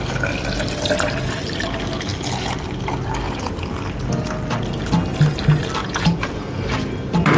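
Hot water being poured into a clear plastic tumbler, a steady splashing pour as the cup fills. A brief louder sound comes near the end.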